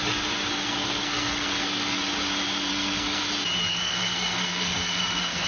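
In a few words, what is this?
drill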